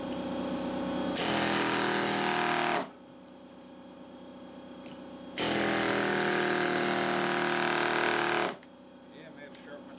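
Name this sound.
air hammer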